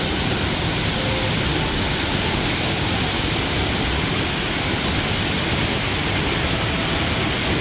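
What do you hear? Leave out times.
Paraeso Falls, a 15 m waterfall, pouring steadily into its deep plunge pool: a loud, unbroken rush of falling water.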